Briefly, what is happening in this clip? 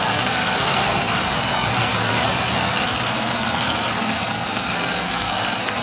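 Monster truck's supercharged V8 engine idling loudly and steadily.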